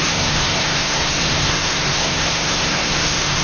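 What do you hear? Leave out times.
Steady, even hiss of static with a constant low electrical hum underneath, unchanging throughout; no other sound stands out.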